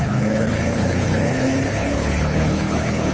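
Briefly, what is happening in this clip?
Pontiac G8's V8 with a Comp Cams Thumper camshaft and headers, run under load on a chassis dyno for a power pull.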